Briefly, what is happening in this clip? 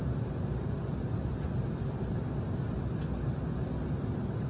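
Steady cabin noise of an Embraer E170 jetliner in flight, heard from inside at a window seat: an even, unchanging drone of its turbofan engines and the airflow, heaviest in the low range.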